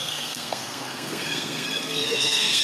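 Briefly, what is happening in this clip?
Macaques calling.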